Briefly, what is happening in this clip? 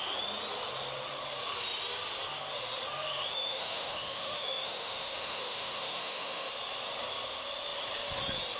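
Parrot AR.Drone quadcopter's four electric rotors whining steadily in flight, the pitch wavering as it manoeuvres.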